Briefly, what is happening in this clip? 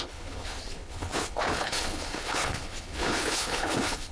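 Bed linen rustling as a sheet and a quilted comforter are spread out and smoothed over a bunk, in a long run of swelling swishes.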